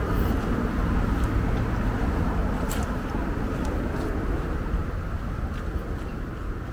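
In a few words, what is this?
vehicle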